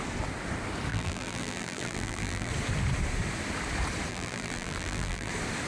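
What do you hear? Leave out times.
Steady wash of ocean surf breaking over a shallow rocky shore, with a few brief clicks.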